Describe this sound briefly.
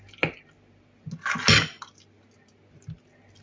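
Metal spoon stirring a thick, wet fritter batter in a glass bowl: irregular squelches and scrapes, with sharp clinks of the spoon against the glass.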